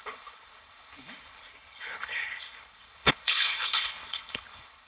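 Two swords clashing: one sharp, loud metallic clang with a short ring about three and a half seconds in, followed by a couple of lighter clinks of blade on blade. Fainter rustling and scraping come before it.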